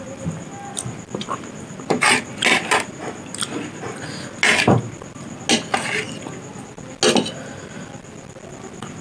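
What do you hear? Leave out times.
Metal spoon and fork clinking and scraping on a plate as noodles are scooped up.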